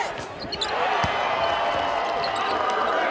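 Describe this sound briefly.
In-arena sound of a basketball game: the ball bouncing on the hardwood as it is dribbled, with sneakers squeaking, under general crowd noise.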